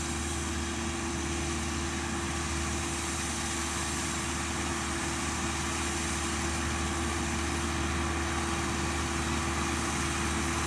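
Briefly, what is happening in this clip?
Diesel farm tractor engine running steadily as it pulls a small round baler, getting gradually louder as it comes closer.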